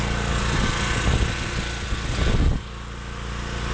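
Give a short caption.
Briggs & Stratton portable generator's single-cylinder overhead-valve engine running steadily at its no-load governed speed, around 3600–3700 rpm. The sound turns rougher and louder for stretches.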